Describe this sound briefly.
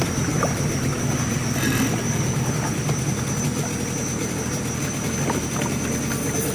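Small boat's outboard engine idling with a steady low hum.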